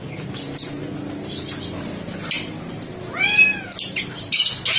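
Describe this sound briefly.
Lovebirds calling and chattering.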